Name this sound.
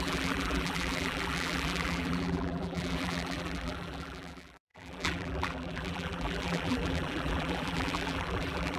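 concrete pump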